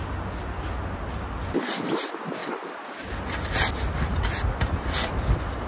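Irregular scraping and rubbing of digging in packed snow around a stuck SUV's wheels, over a low steady rumble.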